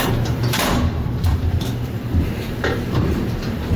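A few short, sharp knocks, as of footsteps and handling inside an elevator car, over a steady low hum.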